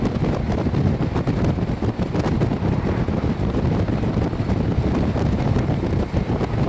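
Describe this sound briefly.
Steady rush of wind buffeting the microphone, with road noise from a vehicle driving at speed alongside the train.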